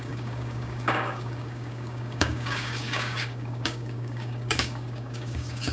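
Metal spoon stirring a thick vegetable curry in a stainless steel sauté pan, knocking and scraping against the pan about half a dozen times over a steady low hum.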